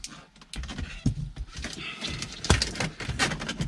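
Plastic split loom tubing around a wiring harness rustling and clicking as it is handled and pulled through the dashboard: an irregular run of small clicks.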